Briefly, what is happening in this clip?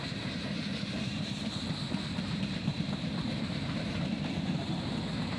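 Freight train of tank cars and covered hopper cars rolling past close by.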